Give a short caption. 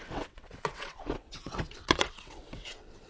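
Shaved ice crunching as it is bitten and chewed, with a metal spoon scraping and scooping ice in a plastic tub.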